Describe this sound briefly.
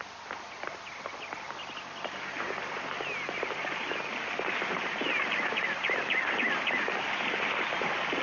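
Dense, irregular patter of sharp cracks and pops.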